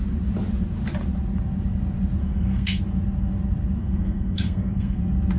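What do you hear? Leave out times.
Steady low hum of the ferry's machinery heard inside a small cabin. Scattered light clicks and knocks from handling the bunk fittings and a cabinet latch.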